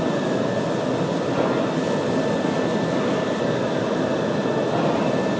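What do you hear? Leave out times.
An automatic CNC panel drilling machine running with a steady mechanical noise and a few sharp clicks as a particleboard panel is fed onto its table.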